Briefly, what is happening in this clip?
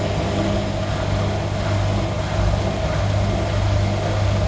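Gorenje WA65205 front-loading washing machine in the final spin with a king-size duvet: a steady motor and drum hum.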